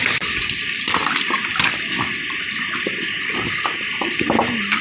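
Stones and shells clicking and knocking against each other as hands turn over rocks on a wet rocky shore, a handful of sharp taps scattered through, over a steady hiss of shallow water. A faint voice is heard near the end.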